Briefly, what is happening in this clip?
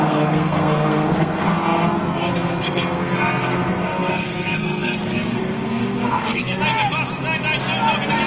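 A pack of hot rod race cars lapping an oval at racing speed, several engines running hard at once and rising and falling in pitch as they accelerate and lift through the bends.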